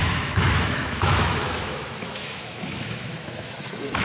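A basketball bounced three times on a wooden sports-hall floor, about two bounces a second, each with an echoing tail: a free-throw shooter's dribble before the shot. Near the end there is a short high squeak.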